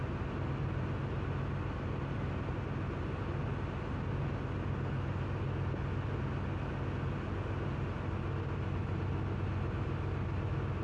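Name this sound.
machine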